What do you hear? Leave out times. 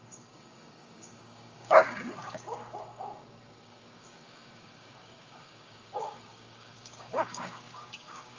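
Two Airedale terriers playing, barking in short scattered outbursts.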